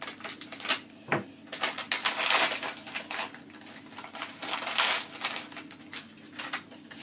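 Foil blind-bag wrapper crinkling and crackling in quick irregular bursts as it is torn open by hand.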